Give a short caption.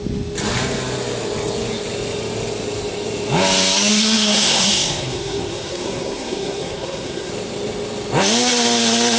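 High-reach pole chainsaw run in five bursts while cutting tree branches. Each burst rises in pitch as the saw spins up, holds steady, and falls off as it stops.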